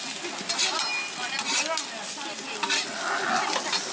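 Roti flatbread and a slice of ham sizzling on a flat steel griddle, with metal tongs and a spatula clicking and scraping against the plate as the bread is turned.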